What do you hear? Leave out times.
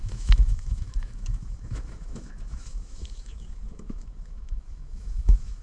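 Long-handled shovel and hoe chopping and scraping into dry, stony earth, with irregular knocks and scrapes and a few louder strikes. A steady low rumble runs underneath.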